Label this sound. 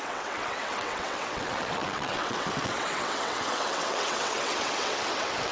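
sea waves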